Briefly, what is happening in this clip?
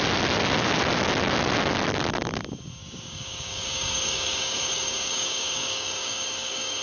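Radio-controlled MiG-15 model jet's ducted-fan power unit running at full throttle.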